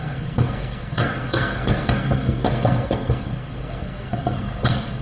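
Metal clicking and clinking as a toothed gear shaft is worked by hand into the aluminium housing of a Fiat tractor hydraulic pump: a quick run of about a dozen sharp taps, then a few more near the end.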